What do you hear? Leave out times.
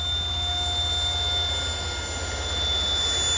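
64mm electric ducted fan of a foam-and-cardboard RC jet in flight.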